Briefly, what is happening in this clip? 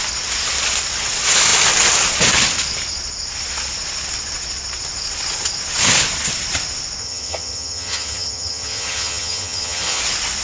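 Oil palm fronds being chopped with a blade.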